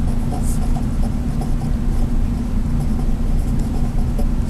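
A pen writing words on paper: faint, short scratching strokes.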